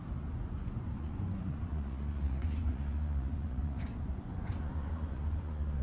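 Low, steady rumble of a motor vehicle running in street traffic, growing stronger about one and a half seconds in, with a few faint ticks.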